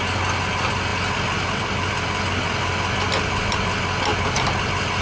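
A steady low hum, with a few faint metallic clicks past the middle as the chain of a trailer's weight-distribution hitch is handled.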